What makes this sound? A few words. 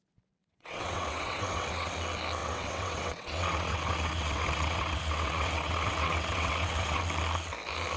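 power polisher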